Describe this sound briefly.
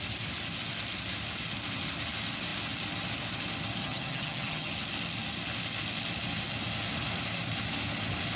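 Claas Lexion 450 combine harvester running steadily while cutting sunflowers, its engine and threshing machinery growing gradually louder and brighter as it comes closer.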